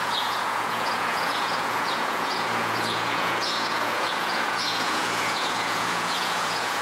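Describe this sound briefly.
Many short, high-pitched chirps repeating irregularly over a steady hiss.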